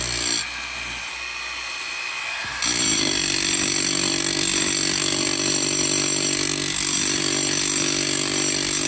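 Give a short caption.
A power tool running hard while making holes, in several stretches that cut in and out abruptly.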